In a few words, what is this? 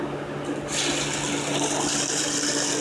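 tissue paper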